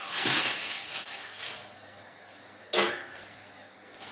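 Plastic bag of momos rustling and crinkling for about a second, then a single metal clink about three seconds in as a stainless steamer tier is set onto the pot.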